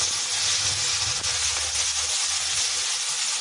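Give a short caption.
Wet pounded spice paste of green chilli, ginger, mustard seeds and cumin sizzling hard in hot oil in a kadhai as it is stirred with a spatula.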